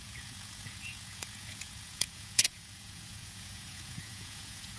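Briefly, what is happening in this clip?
A few sharp metallic clicks and taps of small fuel-line fittings being handled and fitted by hand on a power tiller's fuel pump: a hollow banjo bolt and air-bleed screw.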